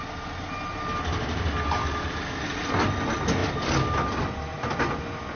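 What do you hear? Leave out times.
McNeilus side-loading garbage truck running through an automated-arm cycle.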